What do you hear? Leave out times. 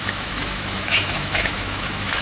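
Egg cooking in a nonstick frying pan on a gas stove, giving faint, scattered crackles over a steady low hum.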